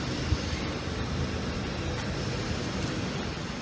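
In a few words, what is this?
traffic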